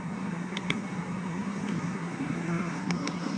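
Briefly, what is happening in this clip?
Steady wind and rolling noise on a moving action camera travelling along a paved path, with a constant low hum underneath and a few brief faint ticks.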